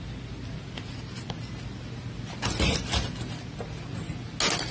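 Metal keychains and their split rings handled on a desk: a few faint clicks around the middle, then a sharper, louder clatter of clicks near the end.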